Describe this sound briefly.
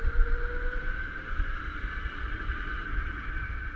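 Electric go-kart motor whining under way, its pitch rising and falling with speed through the corners over a low rumble.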